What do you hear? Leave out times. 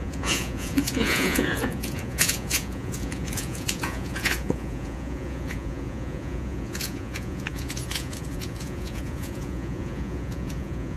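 A cat batting at and tussling with a feather wand toy on carpet: scattered light clicks and rustles.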